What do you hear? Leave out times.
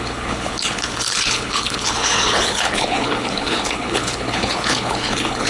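A person eating close to the microphone: crunchy bites and chewing of crispy fried food.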